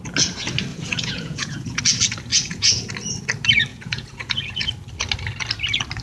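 Dogs eating soft leftover food off plates: irregular wet chewing, smacking and licking clicks with no steady rhythm.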